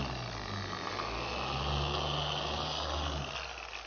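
Meguiar's dual-action polisher running with a sanding disc against car paint coated with a polymer sealant, a steady hum that winds down near the end as it is switched off.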